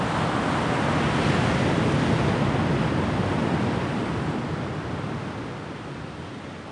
Madeira, Coast below ER101 /Camino dos Poios, Portugal - waves on pebble-beach2
Recorded with a Sound Devices 702 field recorder and a modified Crown - SASS setup incorporating two Sennheiser mkh 20 microphones.